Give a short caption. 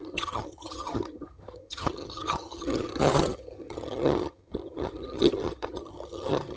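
Close-up crunching of frost-covered ice being bitten and chewed: many irregular, sharp crunches.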